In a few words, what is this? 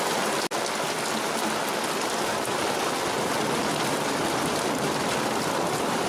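rain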